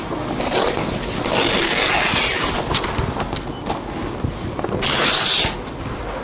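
Sheets of paper being handled and rustled in several bursts: a brief one about a second in, a longer rustle of over a second soon after, and another about five seconds in.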